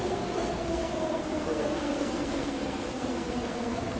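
Metro train pulling into an underground station: a steady rumble with a whine that falls slowly in pitch as the train slows.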